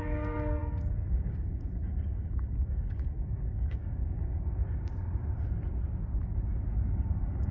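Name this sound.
train horn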